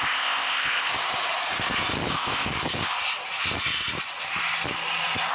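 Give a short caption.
Compressed-air spray gun hissing as it blasts cleaning liquid from a bottle over a drum brake's shoes and springs, in long bursts with a few brief breaks.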